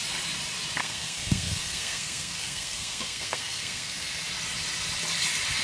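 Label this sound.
frying pan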